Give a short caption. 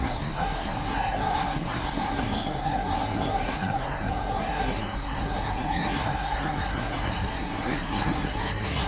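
Electric passenger train running at speed, heard from inside the car: a steady rumble of wheels on the rails, with faint whining tones that slowly rise and fall in pitch.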